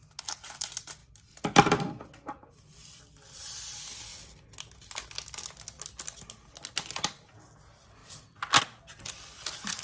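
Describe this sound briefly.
Craft-bench handling noise: a plastic bag of resin diamond-painting drills snipped open with scissors and the drills poured into a small plastic storage container. Between these come scattered clicks and rustles of plastic bags and containers being handled and set down.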